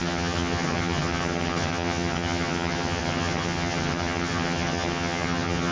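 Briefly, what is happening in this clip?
Waterfall rushing, a steady even noise across all pitches with no pauses or separate splashes.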